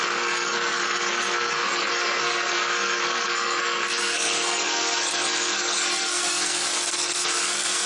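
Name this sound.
jointer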